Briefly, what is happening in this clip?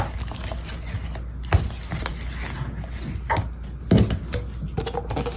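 Thick slime being rolled flat under a jar, giving soft sticky tearing and squishing, with a few sharp knocks.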